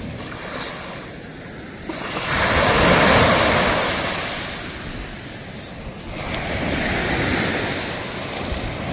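Rushing noise of sea surf and wind on the microphone, swelling into two long surges and fading between them.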